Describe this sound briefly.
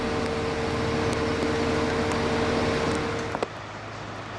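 Heavy diesel recovery truck running.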